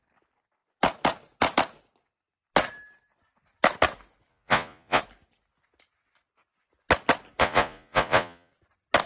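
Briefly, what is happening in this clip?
Rapid pistol fire from a CZ Shadow 2 in a USPSA stage.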